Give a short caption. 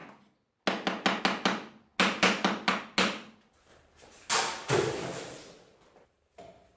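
A steel butcher's cleaver chopping through pumpkin and cabbage down onto a wooden cutting board: sharp chops, some single and some in quick runs of several strokes, a few with a brief ring from the blade.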